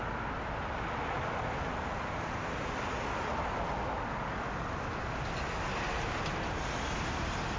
You will hear: various types of vehicles, large and small, car, trucks, bicycles, motorcycles, all of these at different speeds, light wind, horn, dog.
Región Andina, Colombia, 9 May 2021, 18:30